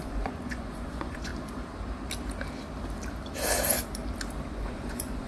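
A child slurping instant noodles: a short slurp right at the start and a longer, louder slurp about three seconds in, with chewing and small clicks between.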